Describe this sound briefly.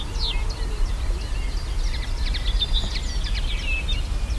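Several birds singing, with many overlapping chirps and rapid trills, over a steady low rumble.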